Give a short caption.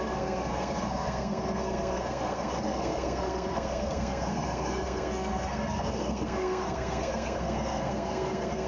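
Engine of a snow-plowing machine running steadily as it drives over snow, a constant loud drone with a steady tone over it.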